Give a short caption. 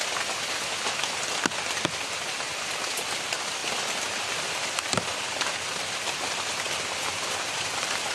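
Steady rain falling on dense tropical foliage, an even hiss of drops on leaves. About five sharp taps stand out.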